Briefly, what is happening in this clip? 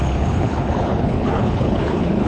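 Street traffic heard from a moving bicycle: motor vehicle engines running over steady wind noise on the microphone.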